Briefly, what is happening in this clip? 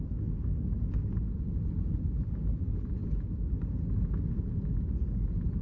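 Cabin noise of an Airbus A320-214 landing and rolling out on the runway with ground spoilers deployed.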